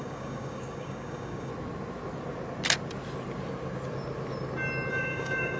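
Freight train rolling by with a steady low diesel rumble. There is one sharp click about two and a half seconds in, and a high, steady whine of three notes begins near the end.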